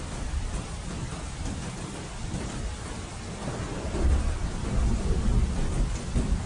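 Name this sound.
rain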